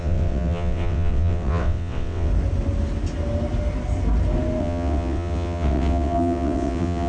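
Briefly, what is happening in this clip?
Enoden electric train running on its rails: a steady low rumble with the clicks of wheels over rail joints, and a motor whine that rises slowly in pitch as the train gathers speed.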